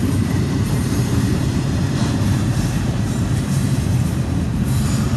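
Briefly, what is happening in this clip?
Double-stack container train cars rolling past at trackside: a steady low rumble of wheels on rail with frequent short clicks.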